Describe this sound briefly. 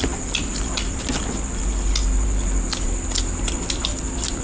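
Two people chewing and biting fast on deep-fried luchi with egg curry, eaten by hand, with many small irregular wet mouth clicks. A steady high-pitched whine runs underneath.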